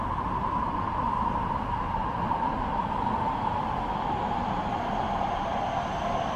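A train approaching inside a railway tunnel, heard from the platform at the tunnel mouth: an eerie whine that slowly falls in pitch over a steady rumble.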